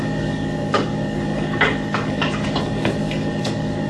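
Scattered light clicks and taps from handling food and a wooden spoon at a blender jar, the sharpest a little under two seconds in, over a steady low hum.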